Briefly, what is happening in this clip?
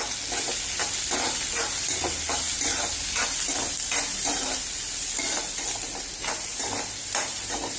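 Sliced onions and green chillies sizzling as they sauté in hot oil in a non-stick kadai, with a spatula scraping and tapping against the pan again and again as they are stirred.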